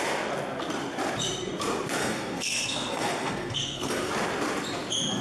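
Squash rally: the ball cracking off racquets and the walls about once a second, with shoes squeaking on the wooden court floor.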